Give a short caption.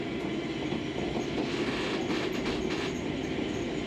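Running noise inside a KiHa 47 diesel railcar.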